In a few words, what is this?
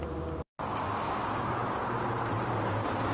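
car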